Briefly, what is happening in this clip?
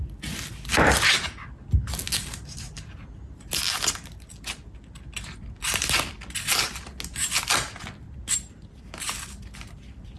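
A kitchen knife cuts an onion on a plastic cutting board. For most of the time there are scattered single cuts and scrapes as the onion is trimmed, peeled and halved.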